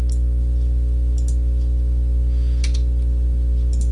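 Computer mouse clicking a handful of times, single and in quick pairs, as sketch lines are trimmed in CAD software. A steady electrical hum runs underneath.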